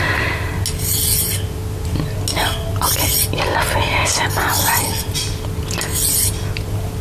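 Soft whispering close to the microphone, broken into short phrases, with faint clicks between them.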